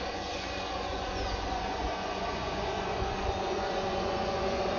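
Home-made electric blower, driven by a small 18-volt motor, running on the chimney of a Romulus-type miniature steam locomotive to draw the fire while raising steam: a steady whirring drone with several fixed tones.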